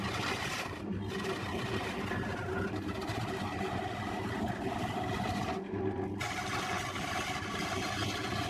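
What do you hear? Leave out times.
Wood lathe running while a turning gouge cuts into a spinning log: a steady, rough cutting noise over the lathe's hum, with a few brief breaks.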